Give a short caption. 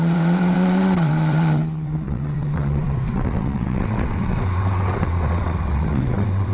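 Ferrari Roma's twin-turbo V8 under hard acceleration: the revs climb steeply and drop at each quick upshift.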